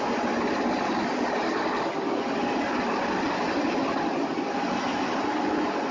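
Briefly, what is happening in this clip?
Wood shredder's toothed rollers grinding a whole tree trunk into chips: a loud, continuous grinding with a thin high whine running through it.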